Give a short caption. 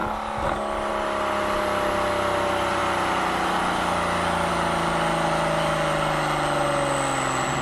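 Porsche 991.2 Carrera 4S twin-turbo flat-six through Fabspeed sport headers and sport cats with the exhaust valves open. It accelerates and lets off again and again, its pitch climbing and falling, and the sound breaks off abruptly a few times where passes are cut together.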